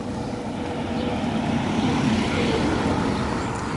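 A car driving past at street speed: a low engine and tyre rumble that builds to its loudest about halfway through, then fades as the car goes by.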